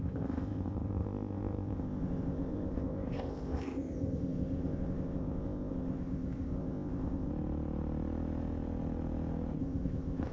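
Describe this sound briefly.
ATV engine running close to the microphone as the quad rides along a sandy dirt trail, its pitch shifting with the throttle a few times.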